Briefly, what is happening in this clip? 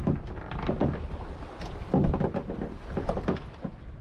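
Wind buffeting the microphone in gusts.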